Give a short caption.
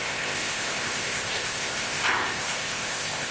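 Rice vermicelli noodles sizzling as they fry in a pan over a gas burner, a steady sizzle with a few sharp clicks, likely from the spatula against the pan.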